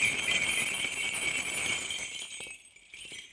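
Korean shaman's brass bell rattle (bangul), a cluster of small bells on a handle, shaken steadily in a continuous jingling, as a call to the spirits before a divination. The jingling dies away over the last second or so.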